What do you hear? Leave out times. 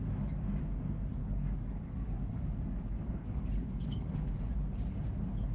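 Steady low rumble of vehicle noise, with faint voices in the background.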